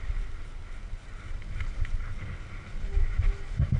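Wind rumbling on the microphone of a helmet-mounted camera while a mountain bike rolls over a rough forest trail, with knocks from the bumps and a heavier jolt near the end.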